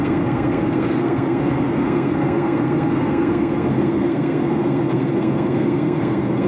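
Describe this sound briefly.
Steady cabin drone of a Boeing 737-800 in flight, the hum of its CFM56-7B engines and the airflow heard from a window seat over the wing.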